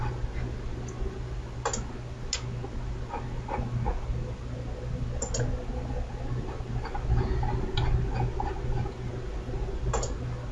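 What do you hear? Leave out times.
Computer mouse button clicking, about half a dozen sharp single clicks at uneven intervals as line endpoints are placed in a drawing program, over a steady low hum.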